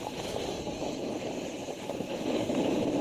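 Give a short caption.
Snowboard sliding and carving over snow.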